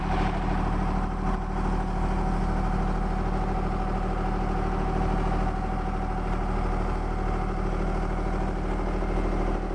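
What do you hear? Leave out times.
Tractor diesel engine running steadily under the load of a PTO-driven mechanical road broom.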